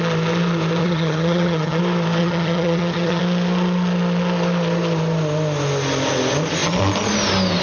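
Diesel pickup's engine, a Cummins in a second-generation Dodge Ram, running flat out under heavy load against a pulling sled, with a steady high turbo whistle. About six seconds in, the throttle comes off: the engine note drops and the turbo whistle winds down in a falling whine.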